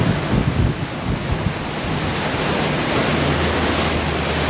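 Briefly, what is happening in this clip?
Pilot boat running at speed: the rush of its bow wave and spray and heavy wind buffeting on the microphone, over a steady low engine drone.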